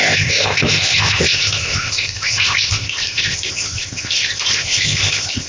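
Kitchen tap running onto a bunch of fresh coriander held in the hands over a stainless-steel sink, with water splashing and spattering as the leaves are rinsed.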